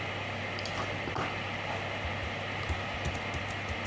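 Scattered faint clicks from a computer keyboard and mouse, with one sharper click about one and a half seconds in, over a low steady hum.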